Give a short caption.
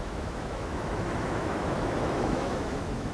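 Sea waves washing up on a sandy beach.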